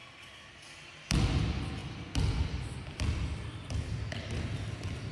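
A ball striking a sports-hall floor hard about a second in, then bouncing several more times, each thud ringing on in the hall.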